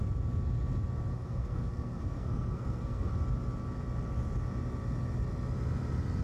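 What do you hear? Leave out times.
TVS Raider 125's single-cylinder engine running steadily at cruising speed, mixed with heavy wind rumble on the microphone.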